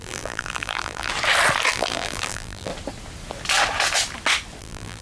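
Plastic seat and metal legs of a tiny homemade camp chair being fitted together and sat on: rustling and crinkling broken by several sharp clicks, the loudest a little under two seconds in and again about four and a half seconds in.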